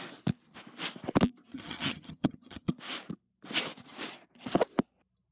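Close handling noise on the recording phone: rustling against fabric in short bursts, with sharp clicks and knocks, stopping suddenly about five seconds in.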